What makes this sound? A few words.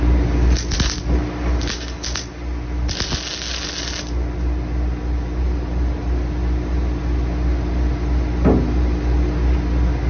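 engine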